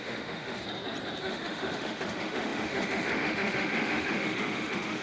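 O-gauge three-rail model passenger train rolling past on its track, the wheels clicking over the rail joints. It grows louder about two and a half seconds in as the cars pass closest.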